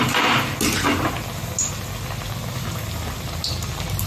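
Besan vadas deep-frying in hot oil in a kadhai: a steady bubbling sizzle, with a few sharp knocks and crackles in the first second or so.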